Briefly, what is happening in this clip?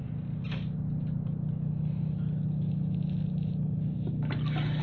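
A low steady hum with a few light clicks.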